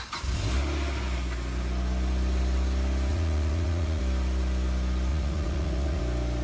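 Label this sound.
car exhaust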